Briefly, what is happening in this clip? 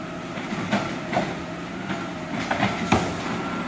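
Refuse truck working at a distance: a steady engine hum, a whine that comes and goes, and irregular clanks and bangs throughout.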